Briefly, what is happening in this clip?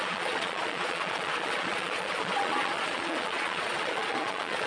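Shallow stream running steadily over rocks, a constant rushing of water.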